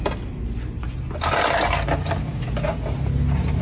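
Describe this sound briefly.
Small steel flange nuts clinking and rattling in a plastic parts tray as they are picked through and counted by hand.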